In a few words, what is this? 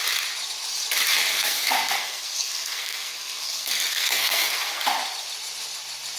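robot flywheel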